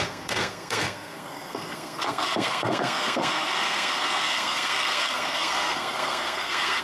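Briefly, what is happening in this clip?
Ball-peen hammer striking a seized steel brake bleeder in a rusty caliper.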